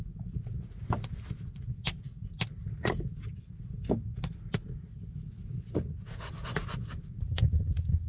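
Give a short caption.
Sawn wooden log rounds knocking against each other as they are set by hand into place.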